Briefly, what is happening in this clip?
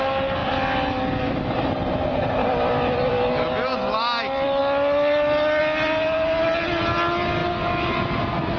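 Yamaha FZ6's 600 cc inline-four engine pulling at highway speed, its pitch slowly rising and falling with the throttle.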